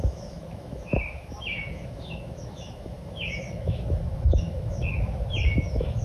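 Small birds chirping in quick, repeated short calls in the background, over a low rumble, with a few soft knocks, the loudest about four seconds in.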